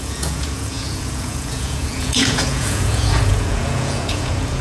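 Coconut-milk vegetable curry simmering in a wok, stirred with a metal spatula, with a low steady hum underneath. A single sharp clink of the spatula against the wok about two and a half seconds in.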